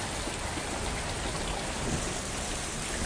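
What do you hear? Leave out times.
Heavy rain pouring down onto a flooded street, a steady hiss of rain hitting the water.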